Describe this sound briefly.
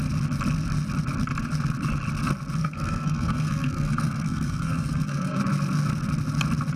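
Steady, loud rumble of wind and trail noise on an action camera riding along on a mountain bike: air rushing over the microphone together with the tyres rolling over dirt and grass.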